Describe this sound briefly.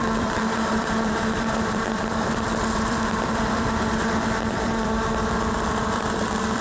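Ghostdrone 2.0 quadcopter's motors and propellers whirring steadily, close to its on-board camera's microphone. Faint pops of fireworks can be heard beneath the whir.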